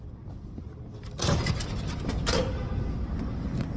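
Two loud, short bursts of noise on a handheld phone's microphone, about a second apart, as it is carried out of a building. A low rumble of outdoor traffic comes up with the first burst and keeps on under the second.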